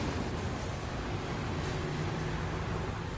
Sound effects > Vehicles
Train passing Over Bridge 2
Train passes overhead. Recorded from under a concrete bridge.
bridge, locomotive, rail, railroad, railway, train